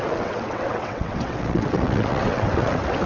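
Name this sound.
water splashing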